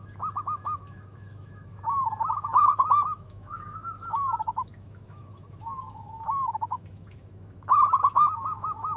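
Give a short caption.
Zebra dove (perkutut) cooing.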